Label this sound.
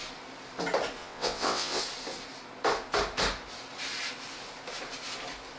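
hand knocks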